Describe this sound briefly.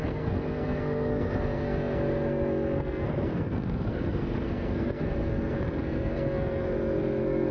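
Four-cylinder naked sport-bike engine at race pace, heard from an onboard camera and held at high revs.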